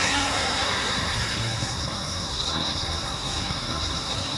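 Electric motor and propeller of a small homemade foam-board RC airplane running at a steady pitch just after a hand launch, fading and dropping slightly in pitch within the first second and a half as the plane flies away. Faint insect chirping follows.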